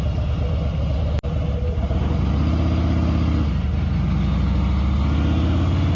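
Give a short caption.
Harley-Davidson Fat Boy Lo's V-twin engine running steadily.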